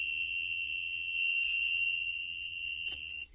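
Two-pole voltage tester beeping one steady high-pitched tone while its probe is on a live terminal in the wiring centre, signalling that voltage is present. The beep cuts off about three seconds in, just after a single click.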